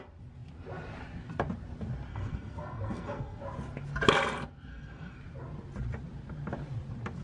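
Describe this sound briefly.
Hand-operated fluid transfer pump drawing old gear oil out of a 1984 Corvette's rear differential through a hose.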